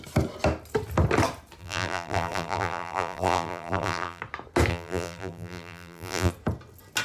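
A plastic shaker cup and containers being handled and set down on a tabletop: a busy run of knocks and clatters, with a few louder knocks.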